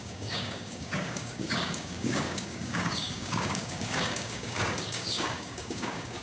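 Hoofbeats of a chestnut Hanoverian mare cantering under a rider on soft arena footing: a string of dull, uneven strikes, loudest around the middle.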